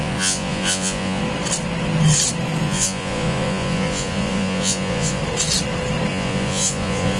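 A kitchen knife chopping into a hand-held green papaya and shaving off the shreds for som tum, making crisp, irregular strokes about once a second.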